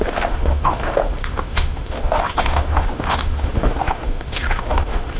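Close-miked chewing of spicy Samyang noodles with cheese and corn: a steady run of short, wet mouth clicks and smacks.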